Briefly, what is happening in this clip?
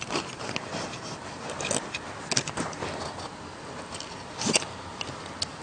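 Handling noise from a small toy tank turned and moved by hand close to the microphone: irregular clicks, taps and light scrapes.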